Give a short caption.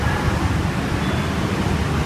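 Steady low rumble of motor vehicle noise, with no distinct events.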